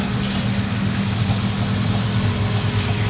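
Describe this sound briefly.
A steady low hum over a constant wash of outdoor noise, with a few faint short ticks scattered through it.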